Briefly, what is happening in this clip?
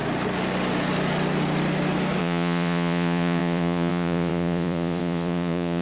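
Engine-driven belt auger running steadily at a constant pitch, with grain rushing through it into a grain truck.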